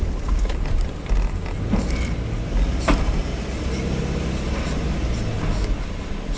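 Subaru XV's flat-four engine and tyres running at low speed, heard from inside the cabin as a steady low rumble. A few short knocks sound, the clearest about two and a half seconds in and another near the end.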